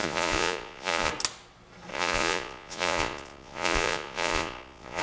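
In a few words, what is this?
power tool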